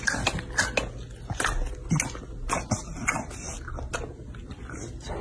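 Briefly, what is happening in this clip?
English bulldog chewing a mouthful of dry cereal: irregular crisp crunches and mouth clicks.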